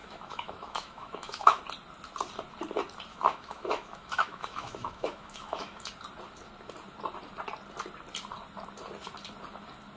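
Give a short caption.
Close-miked eating sounds of two people eating rice and curry by hand: chewing, lip smacks and wet mouth clicks at an irregular pace, with a few louder smacks standing out.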